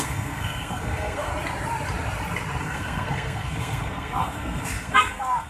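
Steady low rumble of heavy road traffic, with buses, cars and motorcycles moving along a busy multi-lane road. A brief, loud, high-pitched sound stands out near the end.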